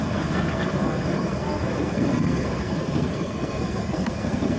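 Airbus A321-211 jet airliner on final approach, heard from afar as a low, steady jet rumble. A single sharp click comes about four seconds in.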